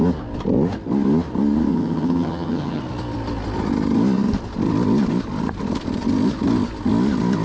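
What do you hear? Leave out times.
Beta RR 200 two-stroke enduro motorcycle engine revving up and down again and again as it is ridden over rough trail.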